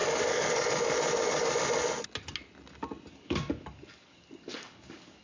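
Electric stand mixer running steadily, its flat beater whipping mashed potatoes in a stainless steel bowl; the motor cuts off about one and a half seconds in. A few light knocks and clicks follow as the beater is lifted out and a spatula goes into the bowl.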